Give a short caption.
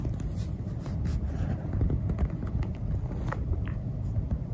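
Toy poodle digging and tugging at a fleece blanket on a bed.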